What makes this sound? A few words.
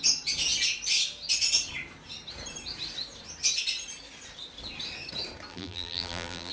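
finch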